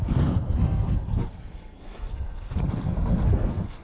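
Wind buffeting the microphone of a camera carried on a moving bicycle: a low rumbling rush that swells in two long gusts, the first about a third of a second in and the second in the latter part.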